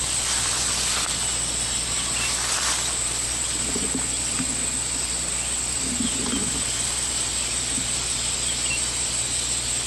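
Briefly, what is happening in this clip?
Steady high-pitched insect drone of cicadas or crickets, with a few brief soft rustles.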